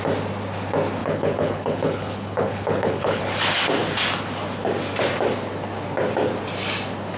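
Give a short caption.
Handwriting: a writing tool making irregular taps and short scratching strokes throughout, over a steady low electrical hum.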